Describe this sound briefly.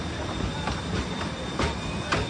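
Small park steam train on the move.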